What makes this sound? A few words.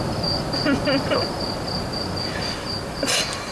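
cricket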